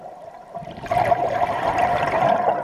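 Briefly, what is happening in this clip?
Scuba diver's regulator breathing heard underwater.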